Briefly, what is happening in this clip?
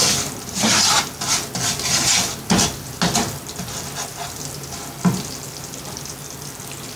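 Wooden spatula stirring and scraping lumps of jaggery as they melt in ghee in a non-stick frying pan over a low flame, in irregular strokes with a faint sizzle underneath.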